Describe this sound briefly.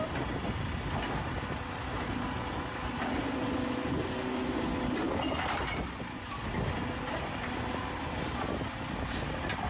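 Mack LR Labrie Automizer automated side-loader garbage truck at work: the engine runs and revs while the hydraulic arm handles the carts, with air brake hisses as the truck stops and pulls up to the next cart.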